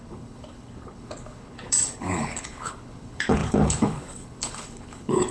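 A man burping after gulping a drink: three burps, about two, three and a half and five and a half seconds in, the middle one the loudest and deepest.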